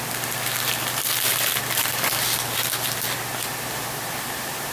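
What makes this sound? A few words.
cellophane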